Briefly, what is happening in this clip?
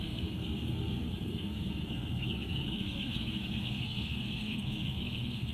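A large flock of broiler chicks peeping without pause, a dense chorus of high chirps, over a steady low rumble.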